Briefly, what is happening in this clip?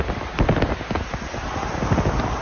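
Low road and engine rumble from a moving car.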